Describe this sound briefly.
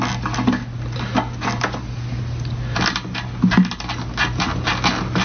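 Irregular light metallic clicks and clinks of hands working the oil-line hose fittings and clamps on a Harley-Davidson Shovelhead oil bag, over a steady low hum.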